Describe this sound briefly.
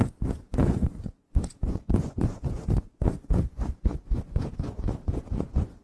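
Long pointed nails and fingertips scratching and rubbing fast through hair at the scalp.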